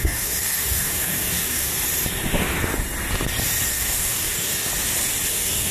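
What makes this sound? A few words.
background noise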